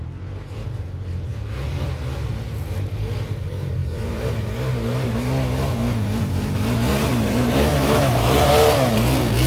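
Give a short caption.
Sport quad (ATV) engine revving, its pitch rising and falling as the rider accelerates and lets off.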